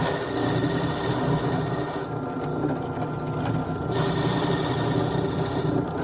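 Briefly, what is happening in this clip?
Drill press running steadily while a drill bit bores into a block of bloodwood, with cutting noise coming and going as the bit is fed in and backed out.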